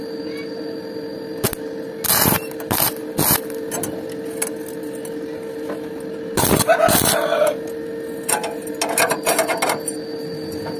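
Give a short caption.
Stick (SMAW) welding arc burning on a steel pipe joint: a steady hum with irregular sharp crackles and pops, in louder clusters a few times.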